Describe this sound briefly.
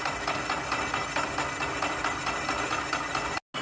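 Vertical milling machine with a face mill taking a steady roughing cut along a steel angle: a constant machine drone with the cutter's chatter and several steady tones.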